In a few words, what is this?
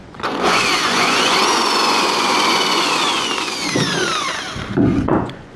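power drill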